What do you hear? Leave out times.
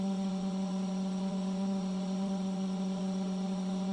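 Hot air rework station blowing steadily, heating the solder of an M.2 connector to desolder it: a constant hum with its overtones over a soft rush of air.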